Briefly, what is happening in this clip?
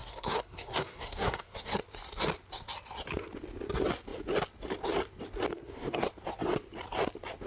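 A person biting and chewing packed, snow-like white ice close to the microphone.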